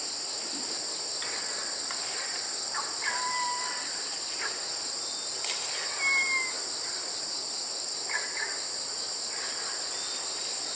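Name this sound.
insects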